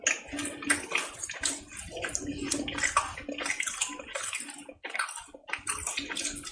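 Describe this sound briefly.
Syrup-soaked jalebi being torn apart and squeezed between fingers close to the microphone: a run of irregular, wet, sticky crackles.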